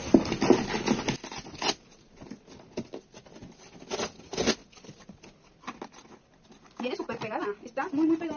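Packing tape being peeled and torn off the top of a cardboard shipping box, with sharp ripping sounds about one and a half seconds in and again near the middle, and the cardboard rustling under the hands. A faint voice is heard in the last few seconds.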